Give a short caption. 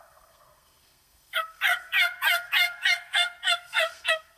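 Hand-operated turkey call run in hen yelps.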